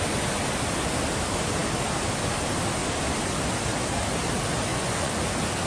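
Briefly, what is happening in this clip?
Cascades of a small rocky brook, white water tumbling over ledges close by.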